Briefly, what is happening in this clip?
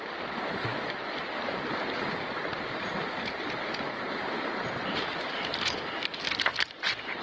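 Shallow river running over a stony riffle, a steady rush of water.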